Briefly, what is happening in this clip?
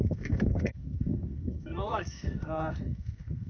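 Wind buffeting the microphone, a heavy, fluttering low rumble, mixed with rustling of reeds and grass as a man moves among them.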